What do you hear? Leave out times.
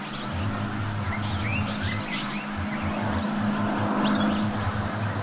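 Outdoor ambience through a webcam microphone: a steady hiss with a low hum beneath, and scattered short high chirps, some rising in pitch, from birds or the wild dogs.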